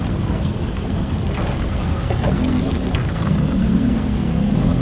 Liyu Lake, Shoufeng Township - Lake Sound
Lake Sound, There are yachts on the lake
Zoom H2n MS+ XY
Hualien County, Taiwan, 28 August